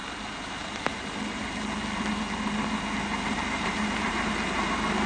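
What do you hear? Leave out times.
A steady engine drone with a low hum, slowly growing louder.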